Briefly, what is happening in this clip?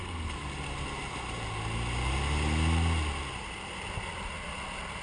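Toyota trail truck's engine revving hard under load as it climbs out of a deep mud hole.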